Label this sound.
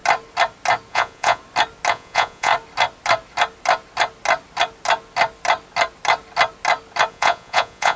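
clock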